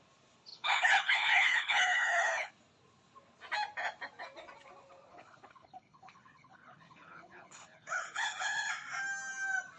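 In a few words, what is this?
rooster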